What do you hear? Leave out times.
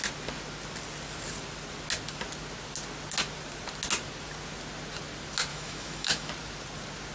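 Small ceramic-bladed scissors snipping clear plastic masking film, giving sharp, short clicks at irregular intervals, about a dozen of them, with short pauses in between.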